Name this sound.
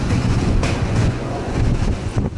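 wind noise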